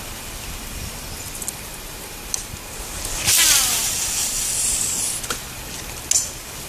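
A cast with a fishing rod and reel: a click, then line whizzing off the spool with a whir that falls in pitch as it slows, and a sharp click near the end as the reel is engaged.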